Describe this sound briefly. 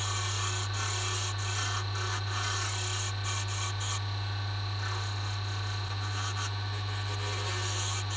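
Wood lathe motor humming steadily while a hand tool scrapes along a spinning cocobolo-and-epoxy resin pen blank, an uneven scraping hiss that swells and fades as the tool moves.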